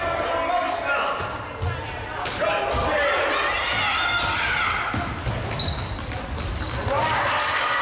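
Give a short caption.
Basketball bouncing on a hardwood gym floor as players dribble during live play, among overlapping shouts and chatter from players and spectators, echoing in the large hall.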